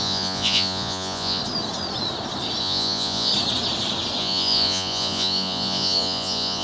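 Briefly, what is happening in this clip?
Common redpoll calling: a quick run of short, high chirps repeating throughout.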